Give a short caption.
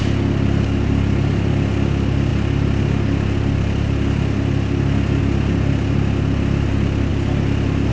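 Steady low hum of supermarket refrigeration and ventilation machinery.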